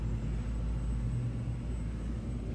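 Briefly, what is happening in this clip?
Motorboat running steadily at speed through choppy sea: a constant engine hum under a loud, fluttering rumble of wind and water.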